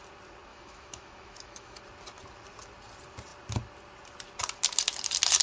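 Trading cards being handled and flicked through in the hands: scattered faint clicks, a soft knock about three and a half seconds in, and a dense run of quick card clicks near the end.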